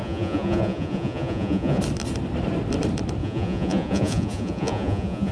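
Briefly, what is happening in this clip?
A JR Kyushu BEC819 series battery-electric train running along the line, heard inside the passenger car: a steady rumble of wheels on rail with scattered clicks from rail joints.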